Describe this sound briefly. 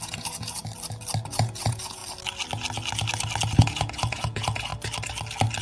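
Mini stainless-steel whisk beaten vigorously in a stainless-steel bowl, its wires rapidly clicking and scraping against the metal. The shea butter balm being mixed has begun to set at the edges after chilling.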